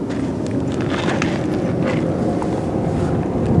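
Steady outdoor background of distant traffic rumble with light wind on the microphone.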